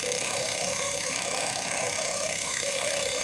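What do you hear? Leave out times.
Rail-end preheating burner for thermit welding, blowing a steady loud hiss with a low hum underneath.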